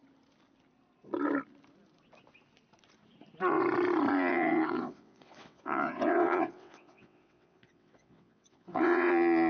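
Four deep roaring animal calls with a bending pitch, offered as the voice of Camelops, an extinct camel. The first is short, the second long, the third comes in two parts, and the last falls near the end.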